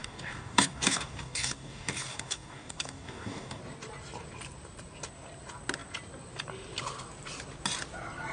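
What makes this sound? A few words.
rooster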